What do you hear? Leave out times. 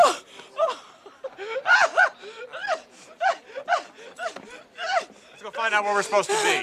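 Several men laughing in repeated fits.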